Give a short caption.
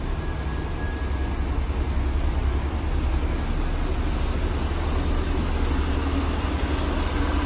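A CP passenger train standing at the platform with its engines idling: a steady low hum under a noisy rumble.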